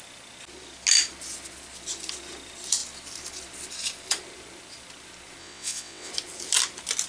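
Paper photo label being handled and wrapped around a brass pen tube: a few brief rustles and taps, the loudest about a second in and another cluster about six and a half seconds in.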